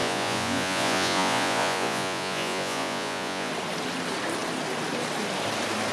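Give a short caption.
Steady rush of running water, with small splashes from a king eider drake bathing and preening in the pool.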